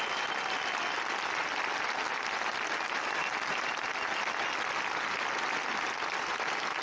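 A crowd of tens of thousands applauding, a dense, steady clapping that holds at the same level throughout.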